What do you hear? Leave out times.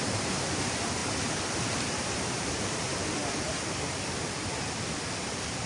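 A steady, even rushing noise with no distinct events, apart from a couple of faint ticks.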